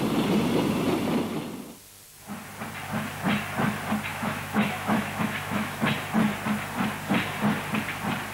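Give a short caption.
Coal hopper wagons rolling past close by, a steady rumble with many clicks from the wheels and rail joints. After a brief break, a South Maitland Railways 10 class 2-8-2 steam tank engine is working a coal train.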